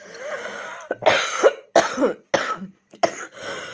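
A woman coughing in a fit: a rasping breath, then about five short, sharp coughs, then another breath near the end. She puts the coughing down to wading and stirring up the pond water.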